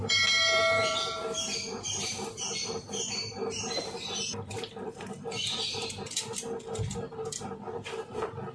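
A single metallic clang about half a second in that rings and dies away over a second or so, followed by irregular light chirps and clicks over a steady low hum.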